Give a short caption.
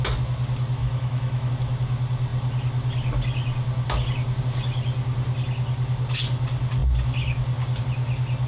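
Scattered sharp clicks and short squeaks of computer parts and tools being handled, a dozen or so irregular ticks, over a steady low hum.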